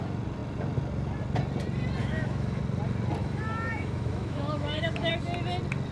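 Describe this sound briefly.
Distant, indistinct voices of players and spectators calling across an open field over a steady low hum.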